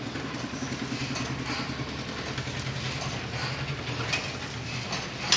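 Wire-processing machine running with a steady low mechanical hum that pulses rapidly and evenly. Two sharp clicks come in quick succession near the end.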